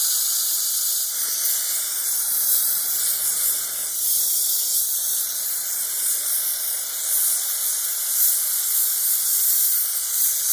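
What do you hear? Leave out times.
Oxy-fuel torch flame hissing steadily as it heats brass parts.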